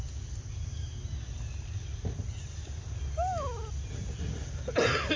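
A baby macaque gives a short arched coo call about three and a half seconds in. A little before the end comes a short, loud, noisy burst, the loudest sound, over a steady low rumble.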